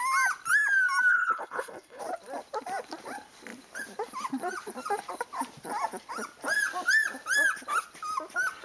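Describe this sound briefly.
A litter of young Boerboel puppies whimpering and squealing, many short high cries overlapping one another without a break.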